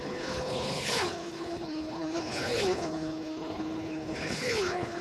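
Racing motorcycles passing at high speed one after another: three engine notes, each dropping sharply in pitch as the bike goes by, about two seconds apart.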